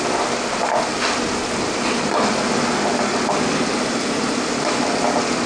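Tomato sauce with zucchini noodles sizzling steadily in a frying pan, with several sharp knocks of a metal spoon against the pan and a plastic tub as cooked lentils are spooned in.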